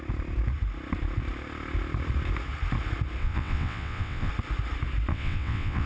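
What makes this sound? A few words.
ATV engine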